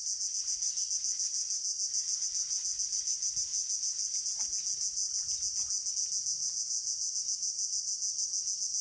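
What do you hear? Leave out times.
Insect chorus: a high-pitched, shrill buzzing with a fast, even pulse.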